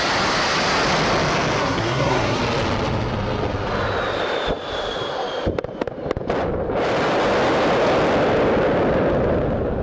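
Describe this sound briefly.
Solid-fuel rocket motor of a Topol-M intercontinental ballistic missile at launch.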